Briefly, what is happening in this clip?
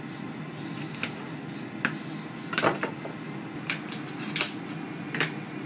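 Kitchen prep sounds: scattered clicks and knocks of a knife slicing tomatoes on a plastic cutting board and of tongs and utensils against an air fryer basket.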